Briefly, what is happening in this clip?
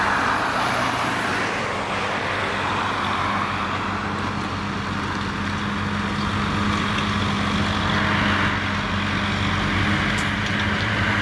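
Tractor diesel engine running steadily with a side-mounted mulching mower working grass, a steady engine hum under a rushing noise that swells and fades several times.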